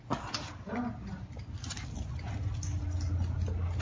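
A small dog gives a couple of short whimpers among scattered clicks, taps and jingles of movement, and a steady low hum comes in about halfway through.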